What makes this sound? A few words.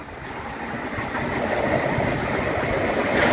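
electric train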